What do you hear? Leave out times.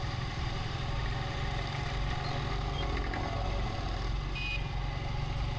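Motorcycle riding in city traffic: the bike's engine running under a steady low rumble.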